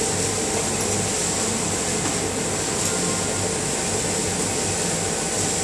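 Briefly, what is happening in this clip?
Pick-and-place machine running: a steady hum from the Ezi-Servo axes and conveyor, broken by short sharp hisses of compressed air from the pneumatic suction-cup gripper's valves as it picks and places cards.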